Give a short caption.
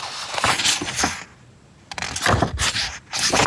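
Sheets of assorted paper and thin card being handled and leafed through a stack: irregular rustling, sliding and flicking of paper, in uneven bursts with short pauses.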